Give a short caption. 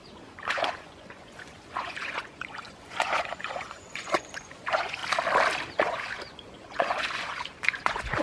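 Water splashing and sloshing as feet wade through shallow, muddy, grassy water, in irregular bursts.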